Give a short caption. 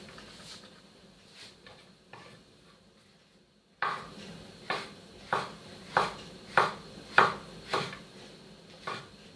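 Kitchen knife slicing garlic cloves on a wooden cutting board.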